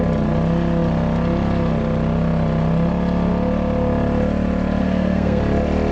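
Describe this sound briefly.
Quad bike engine running under load in deep bog, its revs rising and falling several times.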